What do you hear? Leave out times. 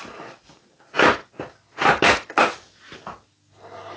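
Hands handling small objects on a desk: a scatter of sharp knocks and clicks.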